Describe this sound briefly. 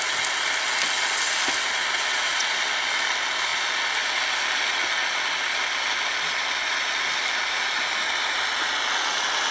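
Aero acetylene soldering torch flame burning steadily, heating a soldering copper with a blue flame.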